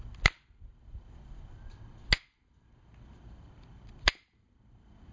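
Pressure flaking Alibates flint with a copper-tipped pressure flaker: three sharp snaps about two seconds apart as flakes pop off the stone's edge.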